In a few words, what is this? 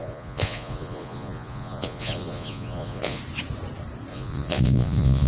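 wind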